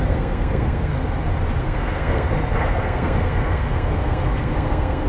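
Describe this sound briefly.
Running noise heard inside a JR East Tokaido Line electric commuter train at speed: a steady rumble of the wheels on the rails, with a faint low hum.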